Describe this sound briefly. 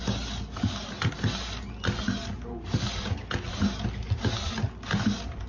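Robot dogs moving on a hardwood floor: the geared leg motors of an I-Cybie and a Sony aibo whirring.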